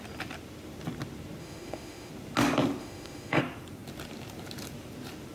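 Plastic bag crinkling as it is handled, with two sharp hard knocks about a second apart midway through, like a heavy glass object being knocked and set down on a hard surface.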